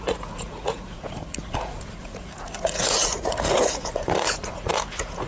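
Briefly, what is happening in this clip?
Close-miked crunching and chewing as raw rice-field crab and shredded green papaya salad are eaten, a long run of sharp crunches with short pauses.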